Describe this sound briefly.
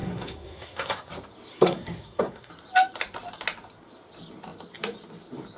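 Irregular clicks and knocks of a Quick-Grip one-handed bar clamp being fitted and squeezed tight by hand.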